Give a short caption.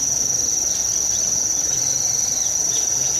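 Chorus of autumn crickets and other singing insects: a steady high continuous trill.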